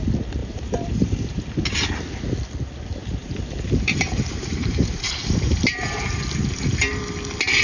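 A long metal skimmer scrapes and clinks against a large steel pan and an enamel bowl as fried diced potatoes and peppers are scooped out, with oil sizzling low underneath. A few sharp clinks ring briefly, the busiest run near the end.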